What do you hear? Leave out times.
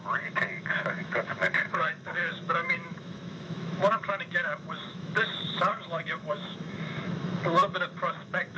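Two men talking in an old taped interview recording, sounding muffled and dull with little treble.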